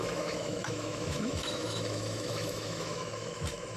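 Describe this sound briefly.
Light clicks and taps of tea-set pieces being handled over a steady low hum.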